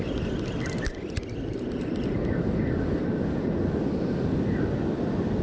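Steady wind noise on the microphone over breaking ocean surf, with a few clicks and rustles of the camera being handled about half a second in.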